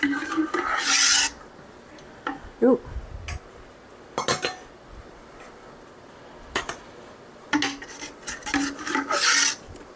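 Metal ladle scraping and clinking against a stainless steel stockpot while apple pie filling is scooped out. There are two longer rasping scrapes, one near the start and one late on, with a few sharp clinks of utensils on the pot and jar in between.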